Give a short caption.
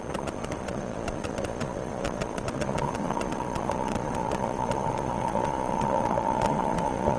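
Paramotor trike engine running steadily at reduced power.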